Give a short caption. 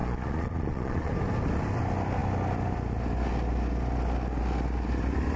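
Yamaha XT 660Z Ténéré's single-cylinder engine running on the move.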